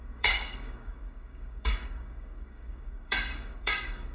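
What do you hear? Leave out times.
Metal tongs clinking against a ceramic serving platter as slices of pork tenderloin are placed on it.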